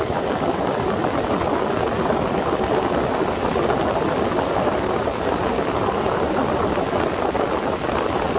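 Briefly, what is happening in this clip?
Steady rush of wind on the microphone over the engine of a Sea Ray 21 motorboat under way.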